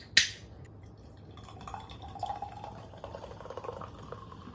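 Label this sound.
pouring drink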